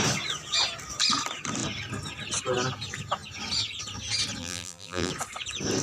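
Domestic chickens feeding: hens clucking while chicks peep in many short, high chirps throughout.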